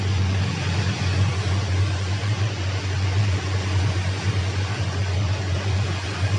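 Hot-air rework station blowing a steady rush of air with a low hum through its nozzle onto a fluxed eMMC BGA chip, reheating it so the new solder balls reflow into shape.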